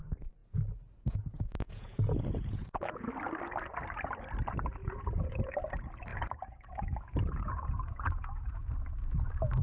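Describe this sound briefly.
Water sloshing and gurgling, heard muffled from below the surface through a submerged camera's waterproof housing, with uneven rushes of sound and little treble.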